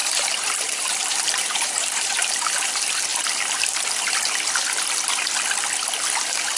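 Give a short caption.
Garden pond water trickling steadily over stones, faint and even, with a low steady hum underneath.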